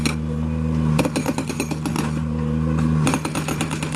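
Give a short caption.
Soosan SQ20 hydraulic breaker on a Bobcat S70 skid steer hammering a concrete slab in short bursts of rapid blows, over the steady running of the skid steer's engine.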